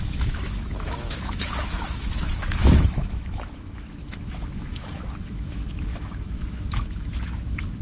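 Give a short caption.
Wind buffeting the microphone, with rustling and splashing from hands digging in wet mud and grass.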